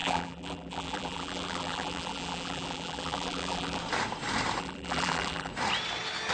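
Cordless drill boring a 9/16 in. hole through the steel frame rail, running steadily for a few seconds and then in short stop-start bursts, with a steady high whine near the end.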